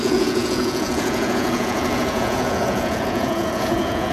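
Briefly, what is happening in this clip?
Homemade 2000-watt, 48-volt electric go-kart running along a lane.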